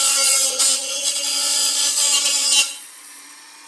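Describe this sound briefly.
A Black+Decker RT18KA rotary tool runs with a small cut-off disc grinding through a thin tin can, making a loud, high grinding whine.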